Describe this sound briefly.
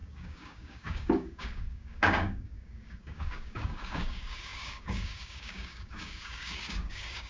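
A paper towel wet with denatured alcohol rubbing the inside of a sanded pecan-and-resin bowl, wiping away the sanding dust.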